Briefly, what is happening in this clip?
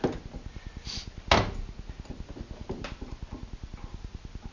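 Ratchet and socket on an extension working bolts loose in a car's engine bay.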